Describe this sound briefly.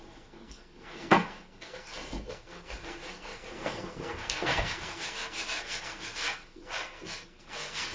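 Electrical cables being handled and worked into the breakers of a consumer unit: irregular rubbing and scraping of the wires against the board, with a few sharp clicks.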